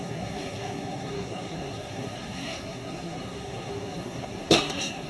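Steady roar of a gas stove burner heating a large pot of water at the boil, with a single sharp metallic clank near the end.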